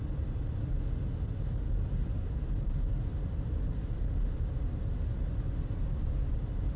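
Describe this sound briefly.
Steady low rumble of a car driving at road speed, heard from inside the cabin: engine and tyre noise with a faint steady hum.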